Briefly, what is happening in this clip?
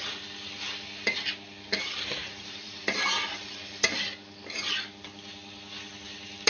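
Steel spatula scraping and stirring boiled tadka dal (dried peas) and scrambled egg in a kadai, in many short irregular strokes over oil sizzling.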